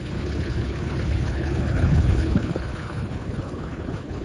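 A motor vehicle's engine going by on the street, swelling to its loudest a little past one and a half seconds in and then fading.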